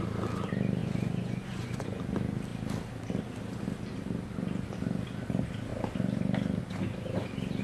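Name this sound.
cat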